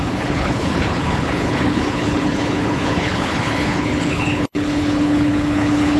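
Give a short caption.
Haas wafer baking line running.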